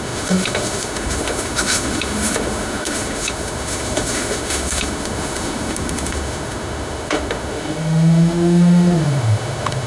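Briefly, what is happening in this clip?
Metal hand tools clicking and clinking against the timing-belt tensioner and engine block as the belt is tensioned with a lever and spanner.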